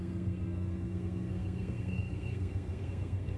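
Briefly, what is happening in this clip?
Steady low drone of a ship's engine and propeller heard on the stern deck.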